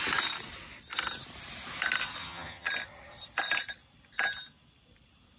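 Ice-fishing rattle reel jingling in about six short, irregular bursts of metallic ringing as a fish takes the bait and pulls line: the sign of a bite.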